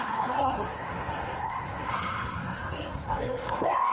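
Basketball game in a gymnasium: a ball bouncing on the hardwood court with voices around it, then a loud 'woo!' cheer near the end.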